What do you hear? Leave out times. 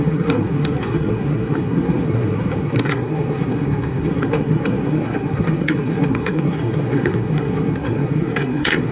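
A steady low hum runs throughout, with a few sharp plastic clicks and taps as inline fuse holders and their wires are handled on a workbench.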